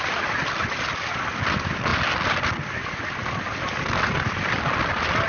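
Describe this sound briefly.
Wind rushing over the phone's microphone on a moving motorcycle, mixed with road and traffic noise.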